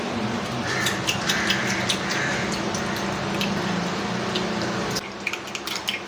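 A fork beating raw eggs and chopped vegetables in a china bowl: wet squishing with light clicks of the fork against the bowl. A low steady hum runs underneath and drops away about five seconds in.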